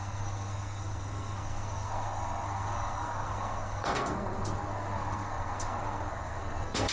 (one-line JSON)
{"title": "Niévroz, Rue Henri Jomain, electric gate", "date": "2011-12-24 18:31:00", "description": "Electric gate and a plane near the end.\nSD-702, Me-64, NOS.", "latitude": "45.82", "longitude": "5.07", "altitude": "184", "timezone": "Europe/Paris"}